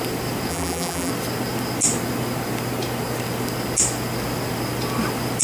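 Three short, sharp clicks, about two seconds apart, as a finger taps the touchscreen of a Sony Xperia Go smartphone. A faint steady hum runs underneath.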